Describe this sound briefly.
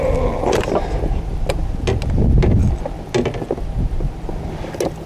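Clatter of fishing gear being handled in a canoe: scattered clicks, knocks and rattles.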